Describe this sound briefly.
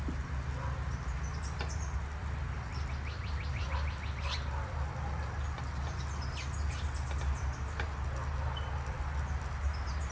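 Outdoor ambience: faint scattered bird chirps over a steady low rumble.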